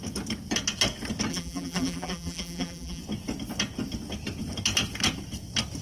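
Hand-cranked trailer tongue jack with a swivel wheel, its gears and crank clicking in a steady, uneven run of ratchet-like clicks as it is wound, with a louder knock about half a second in and another near the end.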